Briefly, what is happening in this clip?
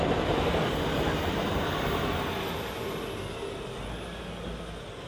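Volvo L60H wheel loader's diesel engine working hard, revving up and dropping back over and over as the machine clears and shifts snow, with a high whine that rises and falls with the revs.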